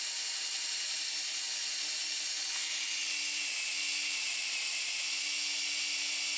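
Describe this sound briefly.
Battery-powered cordless drill/driver boring a twist bit into a block of wood, its motor running at a steady speed. The torque clutch is set to maximum, so the bit keeps turning without the clutch slipping.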